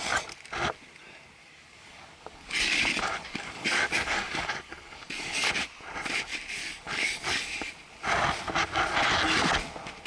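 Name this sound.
microphone noise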